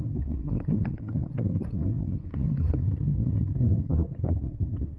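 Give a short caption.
Running footsteps on grass and pavement, a quick irregular run of thuds, with the phone jostling and wind rumbling on the microphone.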